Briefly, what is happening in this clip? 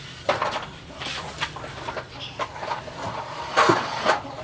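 Cleaver knocking and scraping against a whole fish on a wooden chopping board as the fish is scored, in irregular strokes.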